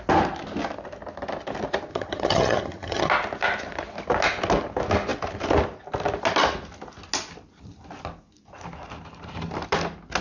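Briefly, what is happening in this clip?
Clear plastic blister packaging being handled and pried open, crinkling and crackling with many sharp clicks and knocks.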